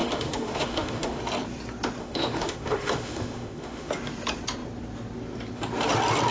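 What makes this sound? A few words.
sewing machine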